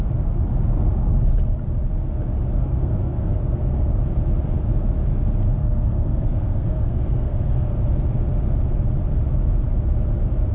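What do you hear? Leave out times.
Steady road noise of a car driving at highway speed.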